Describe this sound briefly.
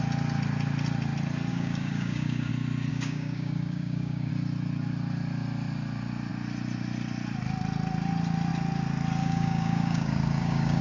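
The small single-cylinder engine of a Billy Goat walk-behind core aerator running steadily as the machine is pushed across turf, its level swelling and dipping a little, with a few sharp clicks.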